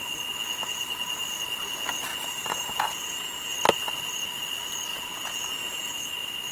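Night insects calling steadily: one holds a continuous high trill and another pulses at a higher pitch. A few small snaps sound a little past two seconds in, and a sharp click comes about four seconds in.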